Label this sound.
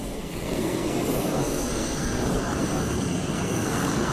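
cooking torch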